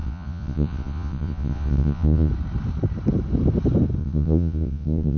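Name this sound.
tractor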